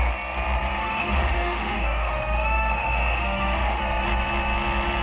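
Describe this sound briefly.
Lamborghini Super Trofeo race car's V10 engine at full race pace, heard from inside the cockpit.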